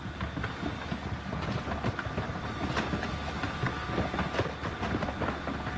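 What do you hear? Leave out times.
Large building fire burning with a steady rumble and frequent sharp crackles and pops. The fire is in a perfume warehouse, and officials attributed the popping heard at this fire to perfume bottles bursting.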